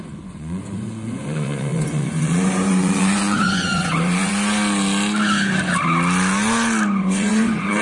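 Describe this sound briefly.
BMW E36 drifting in circles on tarmac.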